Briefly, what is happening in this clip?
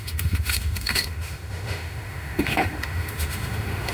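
Hard plastic clacks and knocks as ignition coils are twisted up out of the spark plug wells of a Nissan Altima 2.5 L four-cylinder engine and tossed aside.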